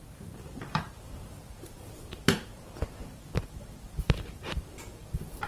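Irregular light knocks and taps from hands handling fondant pieces and a metal rolling pin on a work mat, about half a dozen scattered through, the sharpest a little past the middle and near the end.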